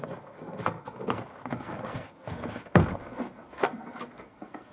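A run of irregular knocks and thumps, the loudest about three seconds in.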